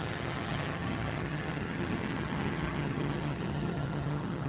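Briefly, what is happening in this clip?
Sugarcane harvester and haulout tractor working side by side, their diesel engines running with a steady low drone.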